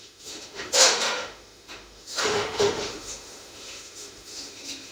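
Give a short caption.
Dishes and pans clinking and scraping in a stainless-steel kitchen sink as they are washed by hand, in irregular bursts.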